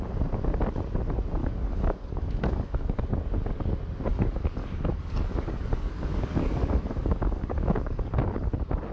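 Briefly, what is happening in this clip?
Wind buffeting the microphone of a moving motorcycle, crackling all through, over the low, steady drone of its Yamaha F1ZR two-stroke engine and road noise.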